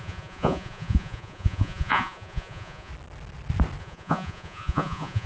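Steel ladle stirring thick sambar in an aluminium pressure cooker, knocking and scraping against the pot at irregular moments, the loudest knock about three and a half seconds in, over a low steady rumble.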